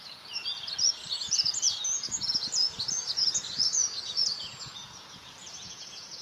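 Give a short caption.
Small songbirds singing and chirping.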